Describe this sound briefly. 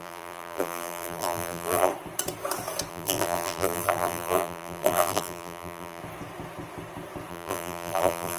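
Metal spoon stirring black sesame seeds bound with palm jaggery syrup in a pan, scraping and clinking against the pan in irregular bursts over a faint steady hiss.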